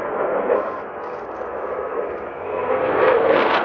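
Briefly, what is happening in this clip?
Twin General Electric F404 turbofans of an F/A-18C Hornet jet fighter roaring overhead in a display flight.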